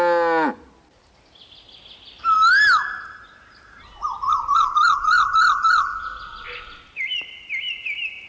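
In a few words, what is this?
cow, birds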